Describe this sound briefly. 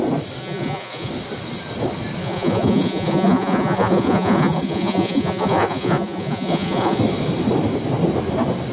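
Wind buffeting the microphone.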